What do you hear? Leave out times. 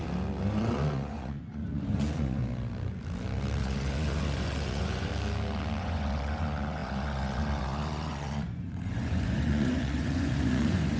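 Several four-cylinder demolition derby cars revving hard, their engine pitch rising and falling over and over as they accelerate and back up, over a wide hiss of engine and tyre noise.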